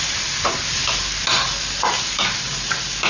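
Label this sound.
frying pan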